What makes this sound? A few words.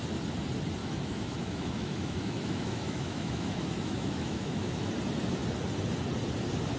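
floodwater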